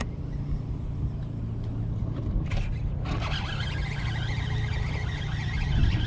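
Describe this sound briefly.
A boat motor running steadily with a low hum.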